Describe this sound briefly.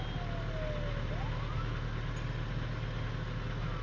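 Fire engine's diesel engine idling with a steady low rumble.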